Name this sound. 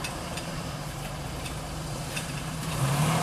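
4x4 engine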